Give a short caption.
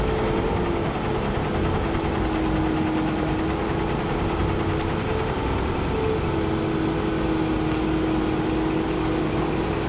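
Heavy truck's diesel engine pulling a house-laden trailer away at low speed.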